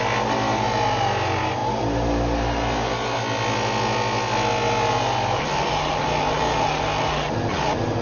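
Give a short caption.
A 6-inch bench grinder running with a buffing wheel.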